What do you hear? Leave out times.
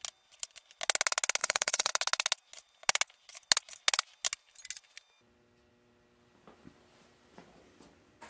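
Sharp hammer blows on a bearing driver, seating a bearing in the bearing plate of a 6-71 blower until it bottoms out against the shoulder.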